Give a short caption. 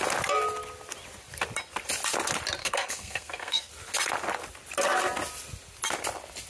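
Small terracotta clay pots being knocked and cracked open, a run of sharp knocks and crunching breaks as the fired clay splits and shards fall.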